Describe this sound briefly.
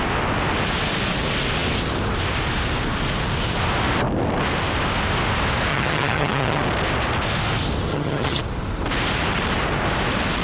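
Wind rushing over a skydiver's camera microphone in freefall: loud, steady buffeting noise.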